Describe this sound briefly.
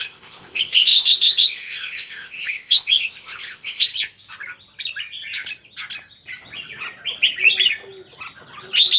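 Red-whiskered bulbul calling almost without pause: quick chirps and chattering notes, with four loud, harsh kekek bursts, the excited call given with its wing display.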